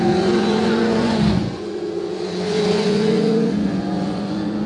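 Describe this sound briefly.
Motorcycle engines passing one after another through a hairpin bend, their revs rising as the riders accelerate and falling as they back off.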